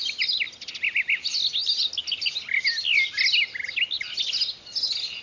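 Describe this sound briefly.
A chorus of several songbirds chirping and singing at once: many short, high calls and trills overlapping, with a few brief lulls.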